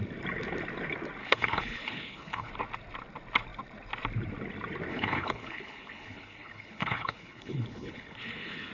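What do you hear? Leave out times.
A scuba diver breathing through a regulator, heard underwater.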